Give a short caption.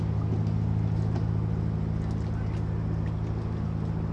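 Motorboat engine running steadily, a low even hum.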